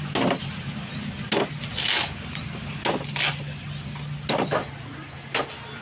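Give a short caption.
Blade chopping through a banana trunk (pseudostem), slicing it into thin pieces.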